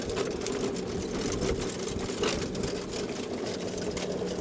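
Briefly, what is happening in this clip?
Pony-drawn cart rolling over grass: a steady rumble and rattle from its wheels and metal frame, with many small clicks and knocks.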